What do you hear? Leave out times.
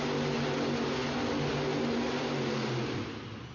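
Monster truck engine running loud and steady.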